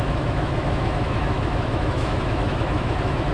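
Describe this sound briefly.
Diesel locomotive engine running steadily at a standstill.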